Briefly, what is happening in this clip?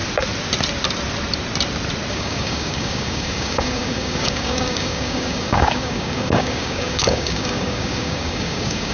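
Fishing line and a hook handled at the fingertips close to the microphone as line is wrapped around the hook shank for a no-knot: scattered sharp clicks and small rubbing sounds over a steady hiss.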